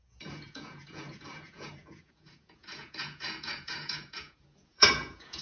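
Cultipacker parts (steel end brackets and the segmented roller) handled on a tabletop: a run of quick rubbing, scraping strokes, then a sharp knock about five seconds in, followed by a few lighter knocks.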